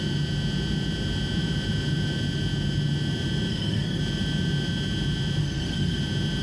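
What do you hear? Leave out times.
Cabin noise of a Tupolev Tu-154M on approach: the steady roar of its rear-mounted Soloviev D-30KU-154 turbofans, a low rumble under a whine of several tones.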